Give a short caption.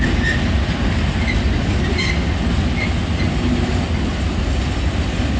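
SM42 diesel shunting locomotive running at low speed.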